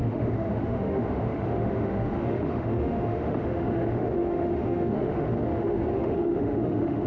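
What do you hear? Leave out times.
JR West electric commuter train running through an underground tunnel, heard from inside the front car: a steady rumble of wheels on rail with a constant motor hum.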